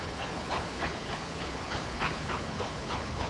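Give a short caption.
NSW 59 class 2-8-2 steam locomotive 5910 working a passenger train, its exhaust beating in a steady rhythm over the hiss of steam from the open cylinder drain cocks. It grows louder as the locomotive draws closer.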